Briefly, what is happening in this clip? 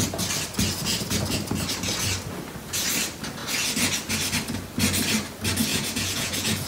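Marker pen writing on flip-chart paper: faint, quick scratchy strokes as words are written out.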